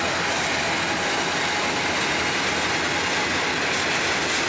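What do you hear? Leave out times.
A diesel-hauled grain train passing.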